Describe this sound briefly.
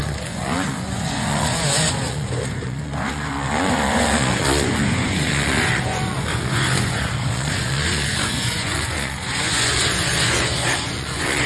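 Motocross bikes racing past on a dirt track, their engines revving up and down over and over as the riders accelerate, shift and jump.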